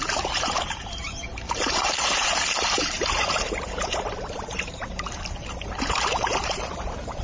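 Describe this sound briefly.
Shallow muddy water splashing and sloshing in irregular bursts as a person wades and grabs at a fish by hand.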